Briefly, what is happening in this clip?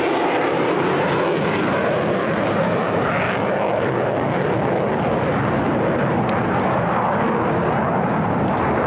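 Lockheed Martin F-35 fighter jet's Pratt & Whitney F135 turbofan running loud in a low pass overhead.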